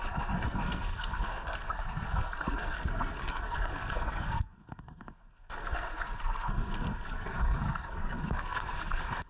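River water lapping and sloshing close to the microphone, with a couple of sharp knocks. The sound nearly cuts out for about a second around the middle and again briefly near the end.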